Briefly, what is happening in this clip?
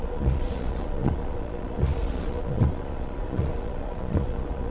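Windshield wipers sweeping, heard from inside a stopped vehicle in steady rain.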